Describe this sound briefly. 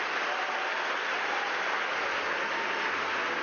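Theatre audience applauding steadily, with the pit orchestra playing faintly underneath.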